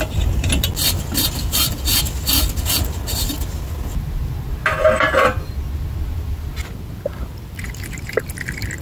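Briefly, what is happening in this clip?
Liquid poured through a metal funnel into a small brass stove tank, the gurgle rising in pitch as the tank fills. Before and after it come small metallic clicks and taps as brass fittings and the filler cap are handled and screwed on.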